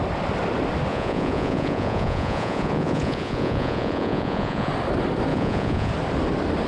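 Whitewater rapids rushing and splashing right around an inflatable kayak, a loud, steady churn of water close to the microphone.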